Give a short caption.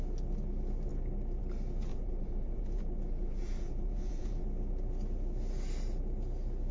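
Dacia Duster driving slowly along a dirt forest track, heard from inside the cabin: a steady engine hum and a low rumble from the tyres, with scattered clicks and knocks.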